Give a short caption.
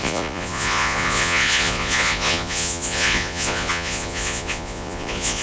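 Scissors cutting through a sheet of scrapbook paper, an irregular run of short snips with the paper rustling.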